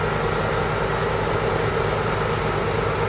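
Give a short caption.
A crane's engine running at a steady idle while it holds a sculpture on its hook cable.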